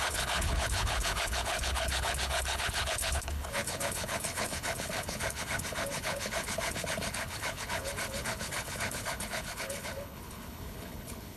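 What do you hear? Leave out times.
Metal box grater rasping as a boiled potato is rubbed up and down it over a plastic bowl, a fast, even run of scraping strokes.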